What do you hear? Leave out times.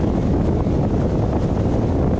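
Steady wind and road rumble from a car driving at speed, with no change throughout.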